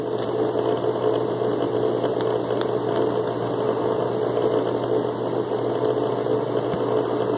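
Steady low mechanical hum with a faint rushing noise over it and a few faint ticks.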